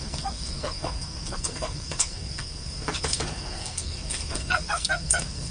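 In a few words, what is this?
chicken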